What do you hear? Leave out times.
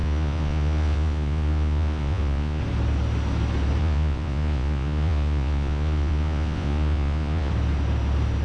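Fishing boat's engine running steadily at trolling speed, a low drone over a steady hiss of water and wind.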